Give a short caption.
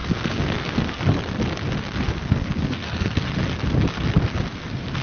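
Steady typhoon rain falling.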